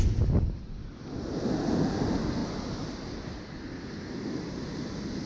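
Ocean surf breaking and washing up a sandy beach, a steady rushing wash that swells and eases. Wind buffets the microphone with a low rumble at the start, dropping away sharply in under a second.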